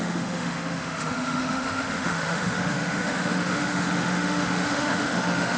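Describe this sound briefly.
John Deere 6215R tractor's six-cylinder diesel engine running steadily under load while working a mounted fertiliser spreader, with a steady whine above the engine note.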